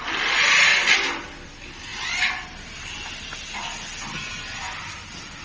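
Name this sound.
hiss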